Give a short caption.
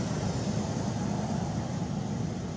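Steady outdoor background noise resembling distant road traffic.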